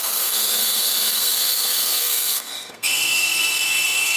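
Cordless drill/driver driving trim head screws into a wooden plinth block: two runs of the motor's steady high whine, the first stopping about two and a half seconds in and the second starting a moment later.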